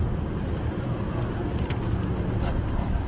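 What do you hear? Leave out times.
Steady low engine rumble of a motor vehicle.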